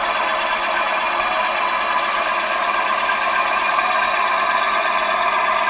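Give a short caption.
Gauge 1 model diesel locomotive running with its onboard sound playing a diesel engine at a steady drone through a small loudspeaker, with no deep bass.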